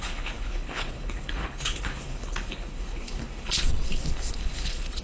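A person eating a slice of pizza: scattered small clicks and rustles, then a louder crunching bite into the slice about three and a half seconds in, followed by chewing.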